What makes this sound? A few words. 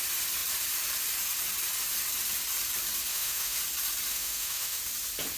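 spray gun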